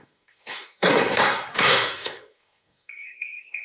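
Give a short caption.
Hard knocks and clacks from handling a cordless vacuum cleaner and its battery pack, coming in short clusters.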